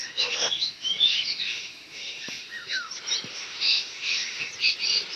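Several small birds chirping and calling together: a steady stream of short high chirps and trills, with a falling whistle about two and a half seconds in.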